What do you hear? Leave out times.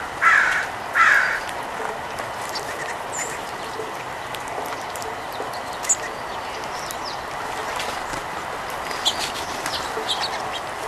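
Songbirds at a seed-covered picnic table.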